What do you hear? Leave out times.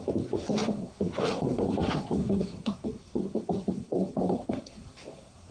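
A cloth rubbing marker off a whiteboard in quick back-and-forth strokes. The strokes come in runs, with short pauses between them.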